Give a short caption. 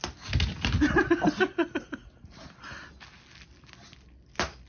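Bubble wrap being handled and crinkled.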